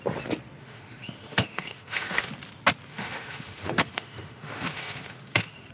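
Digging into dry, grassy soil at a burrow: about six irregular sharp knocks and crunches as the earth is broken open, with dry grass rustling between them.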